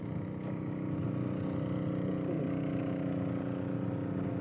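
Motorcycle engine running at steady revs, a little louder after about a second.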